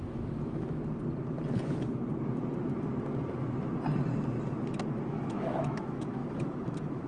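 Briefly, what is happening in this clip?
A car driving, heard from inside the cabin: steady road and engine noise.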